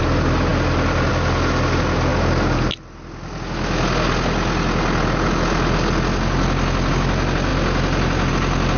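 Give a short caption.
Tractor engine running steadily under way.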